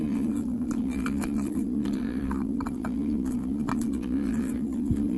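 Small clicks and rustles of fingers handling a multimeter circuit board and working the wire leads of a replacement glass fuse into its holes, over a steady low hum.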